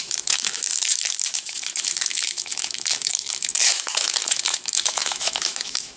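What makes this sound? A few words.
foil wrapper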